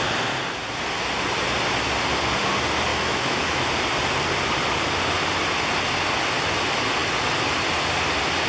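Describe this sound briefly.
Water spilling over a low river dam and rushing through rocky rapids below, a steady even rush of falling water.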